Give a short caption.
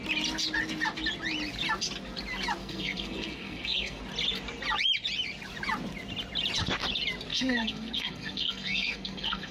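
Chickens clucking and chirping in frequent short calls.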